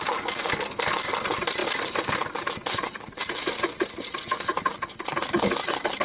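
Sewing machine stitching at a fast, steady needle rate during free-motion ruler quilting, as the quilt is guided along a curved acrylic ruler, with a couple of brief pauses.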